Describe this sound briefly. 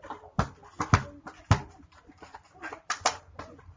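A volleyball being struck over and over in ball-control juggling.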